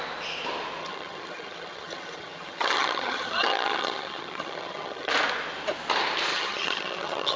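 Tennis ball struck by rackets in a short rally: three sharp hits starting about two and a half seconds in, each echoing in a large indoor hall, followed by a couple of lighter taps of the ball.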